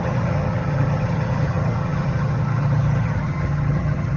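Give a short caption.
ATV engine running steadily on a dirt trail.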